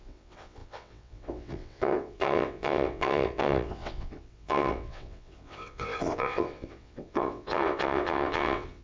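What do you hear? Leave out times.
A hammer striking a wooden 2x4 tapping block held against the edge of an OSB-topped subfloor panel, knocking the tongue-and-groove joint tight. The blows come in clusters of several quick strikes with pauses between.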